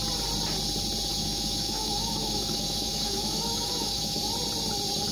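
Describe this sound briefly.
Steady airy hiss of an infant incubator's air flow.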